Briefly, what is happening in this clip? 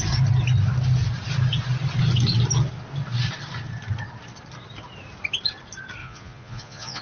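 European goldfinches chirping and calling.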